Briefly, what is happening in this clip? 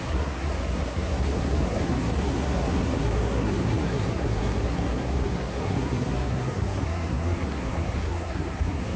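Steady wash of ocean surf on a beach, with wind rumbling on the microphone.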